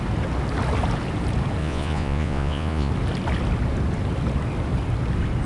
Pier area at fishing port, birds sound, Pier area at fishing port, Fishing boat returns to the dock, tide
Zoom H2n MS+XY
Hengchun Township, 台26線8號, 23 April 2018